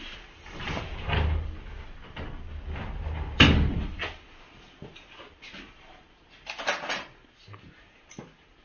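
Scattered short clicks and snips as pruning shears and hands work the branches of a pine bonsai, with one louder knock about three and a half seconds in.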